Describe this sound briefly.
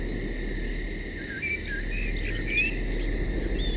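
Woodland ambience: a steady chorus of insects trilling in a pulsing rhythm, with scattered short bird chirps over a low background hush.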